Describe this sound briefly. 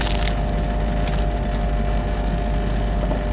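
Steady hum of a rolled-ice-cream machine's refrigeration running under its steel cold plate.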